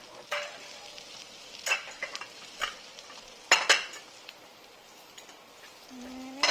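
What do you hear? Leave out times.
Battered fritters deep-frying in hot oil with a steady, low sizzle.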